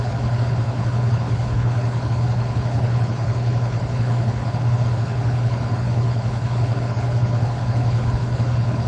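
A steady low hum with a faint hiss behind it, unchanging throughout, and one faint tick near the end.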